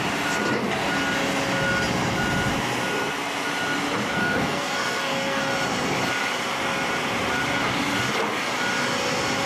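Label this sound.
reversing alarm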